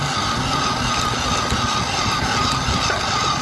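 200-watt friction-drive electric bicycle motor running under load on an uphill climb, its roller driving the tyre: a steady whine over a low rumble.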